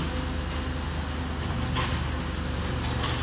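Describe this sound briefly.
Steady low drone of heavy construction machinery's diesel engine running, with scattered light metallic clinks and knocks over it.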